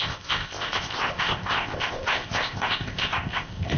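A small audience applauding, many separate hand claps overlapping unevenly, dying away at the end.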